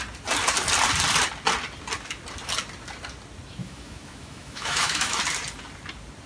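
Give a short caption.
Crumpled paper crinkling under a cat moving about in it: scattered sharp crackles.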